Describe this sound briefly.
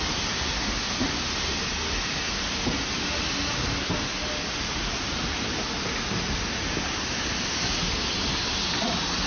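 Heritage steam train drawing out past a platform behind an LMS tank locomotive, with a steady hiss of steam.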